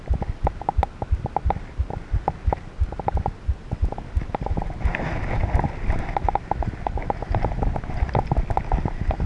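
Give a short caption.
Irregular soft knocks and clicks close to the microphone, from handling a fly rod and reel, over the steady rush of river water.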